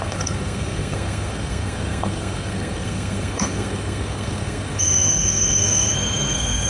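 A few faint clicks, then a sudden high-pitched coil whine from the YH11087A 5A MPPT solar regulator starting about two-thirds of the way in and holding steady. As the owner sees it, this is the noise the regulator makes when its current limiter is not limiting the output current.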